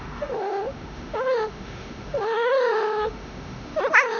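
Five-month-old female kitten in heat yowling: four drawn-out calls, the third the longest and the last the loudest. This is the calling of a female cat in heat.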